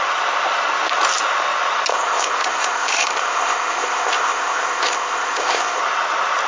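Cut-out paper template pieces being handled and gathered up off a cutting mat: a run of light taps and rustles about one to three seconds in, and a couple more near the end, over a steady hiss.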